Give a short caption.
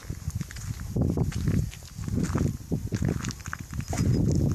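Footsteps crunching on gravel with wind buffeting the microphone in uneven gusts; the buggy's engine is not running.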